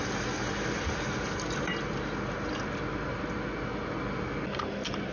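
Water being added to a pot of sautéed vegetables for a cream stew: a steady hiss of running water, with a light clink about one and a half seconds in and two faint clicks near the end.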